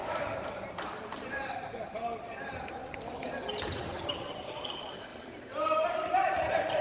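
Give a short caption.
A basketball bouncing on a hardwood gym floor during play, among players' and spectators' voices in the gym.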